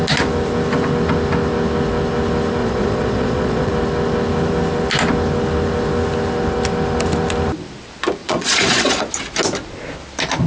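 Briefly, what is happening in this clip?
Tandy TRS-80 Model 4D's 5.25-inch floppy drives running as the computer boots from disk.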